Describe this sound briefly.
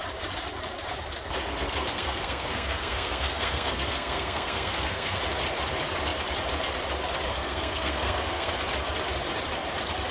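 A model electric locomotive and its freight wagons running along a model railway track.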